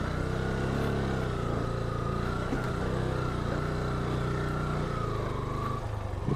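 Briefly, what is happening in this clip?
Motorcycle engine pulling the bike up a steep, loose, rocky trail, its note rising and falling as the throttle is worked, with a high whine that wavers along with it.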